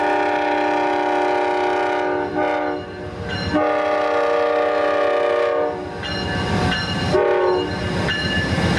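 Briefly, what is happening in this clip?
Amtrak GE P42DC diesel locomotive sounding its multi-tone air horn in a long series of blasts, with brief breaks between them, as it approaches and reaches the platform.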